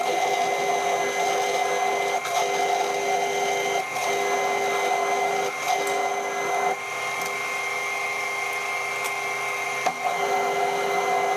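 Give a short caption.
Metal lathe running with the steady whine of its drive, a carbide insert turning the outside of a round metal bar.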